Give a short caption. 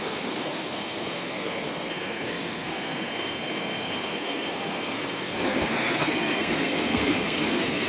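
Fast-flowing river rushing over boulders: a steady, even rush of water.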